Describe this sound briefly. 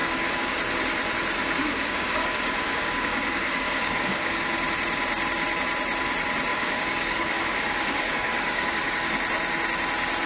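Band sawmill running steadily without cutting, a constant mechanical hum with a high whine from the machinery while the log is positioned.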